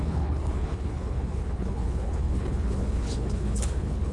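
Steady low outdoor rumble with a faint hum, and a few soft clicks and rustles toward the end.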